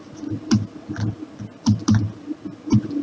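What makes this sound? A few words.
stylus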